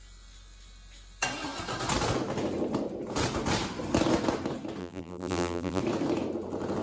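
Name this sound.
car engine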